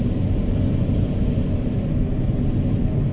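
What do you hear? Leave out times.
Hydraulic excavator's diesel engine running steadily under working load while it digs and dumps sand into a dump truck, the engine note swelling a few times.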